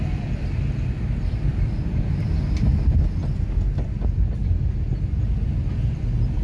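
Car driving slowly, heard from inside the cabin: a steady low rumble of engine and tyres on the road, with a few faint clicks partway through.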